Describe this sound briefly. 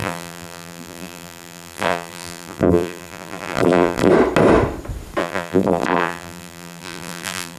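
Plywood panels and a wooden frame knocking and scraping together as they are fitted and handled on a workbench.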